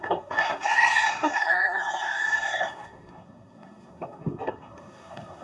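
A rooster crows once, starting about half a second in and lasting about two seconds: a rising and falling first part, then a long held note that drops away at the end. Chickens cluck in short scattered calls around it, and there is a sharp knock near the end.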